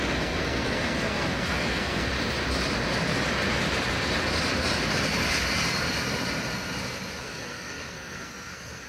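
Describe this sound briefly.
Freight cars of a mixed manifest train rolling past close by, steel wheels running on the rails.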